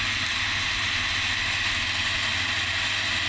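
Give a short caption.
County 1454 four-wheel-drive tractor's diesel engine working under load as it pulls a four-furrow reversible plough.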